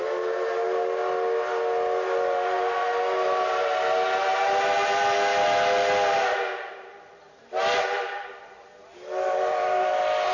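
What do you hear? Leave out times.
Steam whistle of the JNR Class C62 No. 2 steam locomotive.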